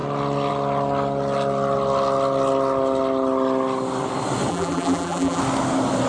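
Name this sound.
aircraft engine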